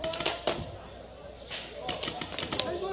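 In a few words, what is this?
paintball marker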